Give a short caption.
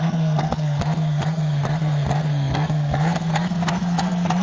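Ford Ka Mk2 exhaust at the tailpipe.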